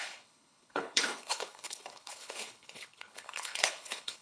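Clear plastic packaging crinkling and tearing as it is pulled off an LED recessed light fixture, in an irregular run of crackles from about a second in. It opens with one sharp, loud snap.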